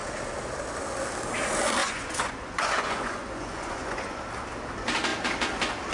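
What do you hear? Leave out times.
Skateboard wheels rolling on concrete.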